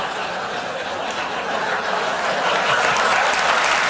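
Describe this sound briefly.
Studio audience applauding a stand-up punchline.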